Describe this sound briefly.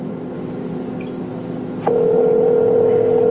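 Telephone ringback tone through a phone's speaker.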